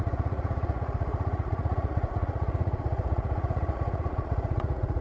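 Harley-Davidson motorcycle engine running at low revs with a steady, even pulsing beat, about ten pulses a second.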